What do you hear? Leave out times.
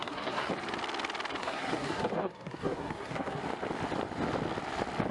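Eurocopter AS350B3 helicopter taking off and flying low: the chop of its three-blade main rotor over its single turboshaft engine, steady throughout.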